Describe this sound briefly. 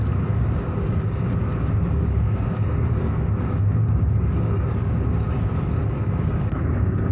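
Steady car engine and road noise heard from inside the cabin while driving: a constant low hum with a faint steady whine above it.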